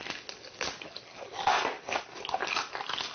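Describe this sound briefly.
Close-miked biting and chewing of crispy fried chicken: irregular sharp crunches and crackles of the breaded skin between moist chewing sounds.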